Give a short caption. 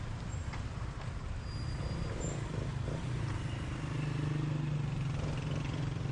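Vespa scooter on the move: a steady engine drone under heavy road and wind rumble, with surrounding traffic.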